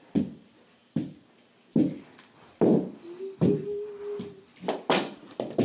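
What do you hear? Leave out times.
Knee hockey play: a mini hockey stick striking a ball, which knocks against the floor, wall and net. About a dozen sharp, irregular knocks.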